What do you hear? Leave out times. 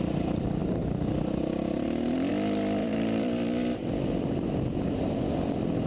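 Off-road motorcycle engine running under load while ridden, its pitch rising and falling with the throttle.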